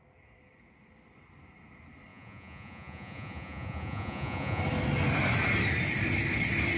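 Renfe AVE S-100 high-speed electric train approaching and passing at speed: a rushing noise grows steadily louder for about five seconds, then stays loud with a high whine as the carriages go by.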